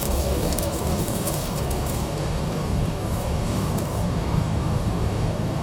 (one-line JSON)
{"title": "Quartier du Biéreau, Ottignies-Louvain-la-Neuve, Belgique - The sacred stone", "date": "2016-09-10 10:30:00", "description": "In 1968, french speaking students were fired from the Leuven university, a dutch speaking university. Problems were so important, the autorities made a completely new city, called \"The New Leuven\", which is said in french Louvain-La-Neuve. Today, it's an enormous french speaking university and quite big city ; you can see it with the Google Map, it's huge ! During this difficult perdiod, students stole one cobblestone in Leuven and put it in concrete, here in Louvain-La-Neuve, as we are here in the very first place built in the city. It's a symbol, the old stone from Leuven for a new city in Louvain-La-Neuve. This stone is traditionnaly called the Sacred Stone. As I cover as much as I can the Louvain-La-Neuve city in an aporee sound map, it was important for me to speak about this lonely stone. Today exceptionnaly, wind was blowing in vortex, leading dead leaves. In other times, this place called Sainte-Barbe, is extraordinary quiet. So, here is my sound of the Sacred Stone.", "latitude": "50.67", "longitude": "4.62", "altitude": "140", "timezone": "Europe/Brussels"}